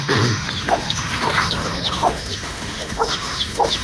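A chicken clucking in short, repeated calls, with high, falling bird chirps throughout.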